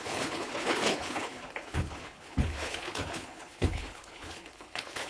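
Plastic mailer bags crinkling and rustling as a stack of packages is carried, most busily in the first two seconds, with three dull thuds of footsteps on carpeted stairs about two, two and a half and four seconds in.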